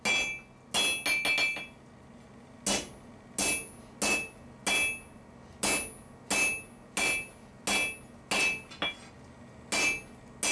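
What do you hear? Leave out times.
Hand hammer forging hot round steel bar on an anvil, drawing out a taper.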